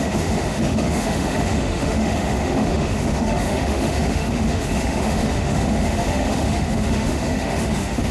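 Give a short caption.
Long freight train of container flat wagons passing close by at speed: the steady rolling rumble of wheels on rails, with a faint, steady high-pitched whine underneath.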